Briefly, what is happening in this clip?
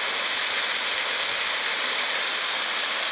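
Small waterfall spilling down a rock face.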